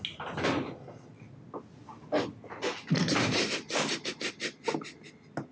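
A man laughing in a quick run of about ten short bursts, starting about two and a half seconds in, after a few softer scattered sounds.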